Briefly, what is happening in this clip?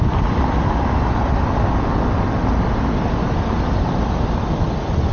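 Wind buffeting a roof-mounted camera's microphone on a slowly moving car, over a low rumble of tyres and traffic.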